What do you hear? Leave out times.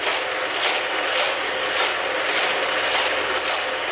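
Two motorized Hot Wheels Criss Cross Crash track sets running at once: the battery boosters' spinning power wheels whir steadily as die-cast cars rattle around the plastic loops.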